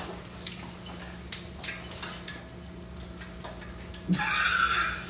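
Kitchen handling sounds: four light clicks and knocks in the first two seconds over a steady low hum, then a short hiss about four seconds in.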